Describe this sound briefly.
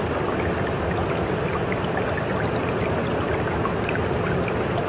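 Running water like a brook or stream, with a steady rush and scattered small splashes and drips.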